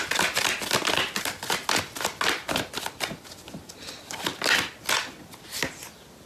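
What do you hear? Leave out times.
Morgan-Greer tarot cards being shuffled by hand: quick runs of cards slapping and sliding against each other.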